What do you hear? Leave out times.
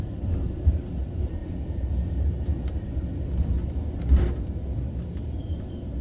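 Vintage tram running on its rails: a steady low rumble from the wheels and motors, with scattered clicks and knocks.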